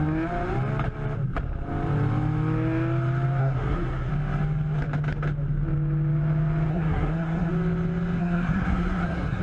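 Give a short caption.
Turbocharged five-cylinder engine of a roughly 1300 hp Audi S2, heard from inside the cabin at full throttle, rising in pitch through the gears.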